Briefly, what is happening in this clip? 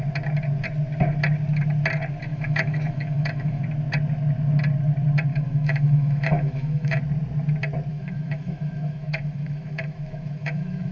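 Deutz-Fahr DX 4.70 tractor's air-cooled four-cylinder turbo engine running steadily.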